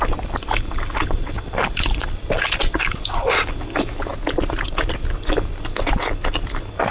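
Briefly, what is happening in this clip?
Close-miked mouth sounds of a person eating dumplings: fast, wet clicks of chewing and biting.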